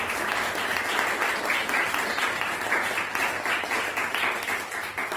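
Audience applauding, thinning out toward the end.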